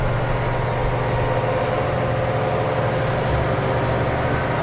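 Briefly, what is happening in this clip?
Diesel engines of big John Deere tractors, an 8320R and a 9230, running steadily under load as they push and pack a pile of chopped ear corn.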